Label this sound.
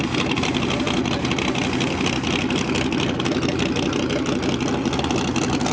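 race car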